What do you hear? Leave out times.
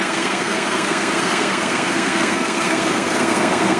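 Diesel-electric locomotive running as it hauls a passenger train past, with its engine note held steady.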